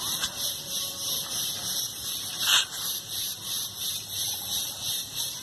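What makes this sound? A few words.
insects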